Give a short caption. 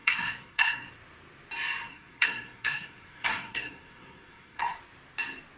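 Steel spoon striking and scraping a stainless steel frying pan while stirring whole red chillies in oil.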